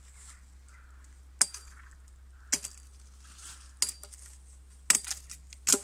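Machete blade chopping the small side branches off a freshly cut willow rod, to clean it for wattling. About five sharp chops, roughly a second apart.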